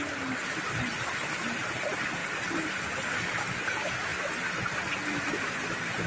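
Water spilling over a small concrete drop in an irrigation channel, a steady rushing and splashing. A single short click about a third of half a second in.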